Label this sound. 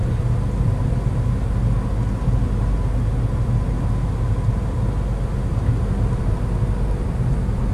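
background rumble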